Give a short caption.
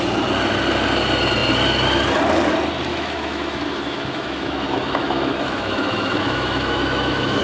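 Electric kitchen machine running its high-speed slicer attachment, a steady motor whir as raw beetroot, carrot and apple are pushed through and shredded into thin julienne.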